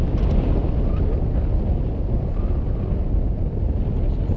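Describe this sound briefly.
Wind rushing hard over an action camera's microphone in flight, a steady low rumbling buffet, with faint voices under it.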